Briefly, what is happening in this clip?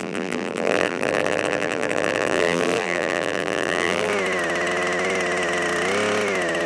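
Husqvarna 455 Rancher two-stroke chainsaw, just started, running unevenly with short revs.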